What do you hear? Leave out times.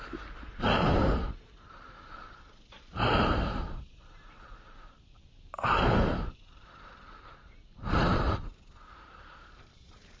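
Heavy, pained breathing of a motorcyclist winded after crashing.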